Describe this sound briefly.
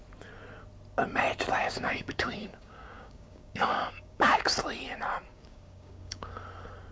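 A man whispering in short phrases with pauses between them, over a faint steady low hum.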